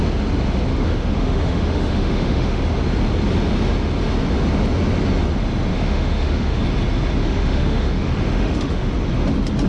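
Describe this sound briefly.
Skyranger Swift microlight's Rotax 912 flat-four engine and propeller droning steadily on final approach.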